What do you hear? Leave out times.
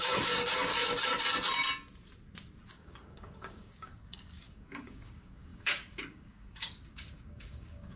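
Hacksaw cutting a piece of 3.5 mm steel angle clamped in a bench vise.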